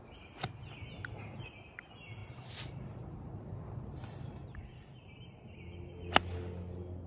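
An 8-iron strikes a golf ball once, a single sharp click about six seconds in. Birds chirp in the background.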